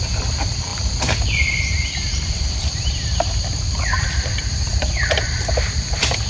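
Steady high-pitched insect chorus, with three or four short calls that slide down in pitch and then hold a level tone for under a second each, and a few faint clicks.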